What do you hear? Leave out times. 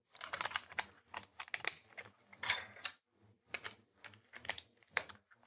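Hard plastic clicking and rattling as a red-and-white Raspberry Pi case is handled and its clip-in side panels are snapped into place.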